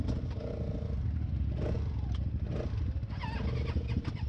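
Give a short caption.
Motorcycle engine running under way.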